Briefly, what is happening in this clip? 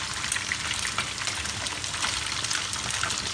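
Pomfret steaks shallow-frying in hot oil in a nonstick pan: a steady crackling sizzle with many small pops.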